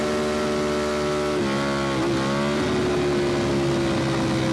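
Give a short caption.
Ducati Panigale V4 SP2's V4 engine through an Akrapovic slip-on exhaust, under way.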